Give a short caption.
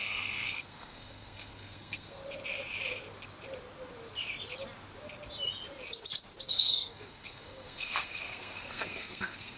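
Birds singing and chirping.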